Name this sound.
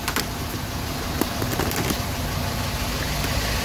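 background noise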